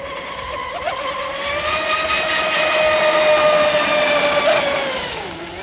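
Electric motor of a battery-powered RC catamaran racing boat whining at speed. The whine swells and rises slightly in pitch from about one and a half seconds in, holds, then fades and drops in pitch near the end.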